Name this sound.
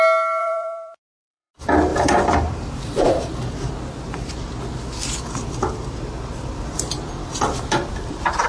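sound effect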